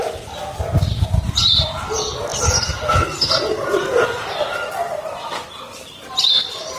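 Dogs barking sporadically: a short, sharp bark about one and a half seconds in and another near the end, with fainter animal sounds between.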